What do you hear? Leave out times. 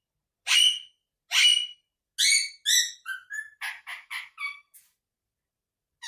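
Indian ringneck parakeet calling.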